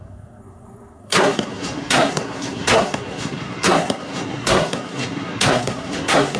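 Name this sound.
rifle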